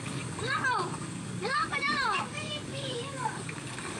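Children's high-pitched voices giving a few short calls, over splashing and water as they wade in a shallow muddy stream.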